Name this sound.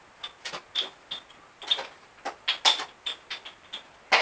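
handled objects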